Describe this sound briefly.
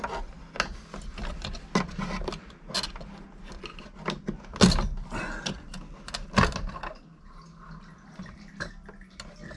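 In-tank fuel pump assembly being worked out of a car's fuel tank by hand.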